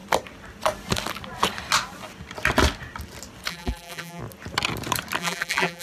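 Foam bead slime being kneaded and squeezed by hand, giving irregular sharp pops and clicks as air pockets burst and the beads are pressed together.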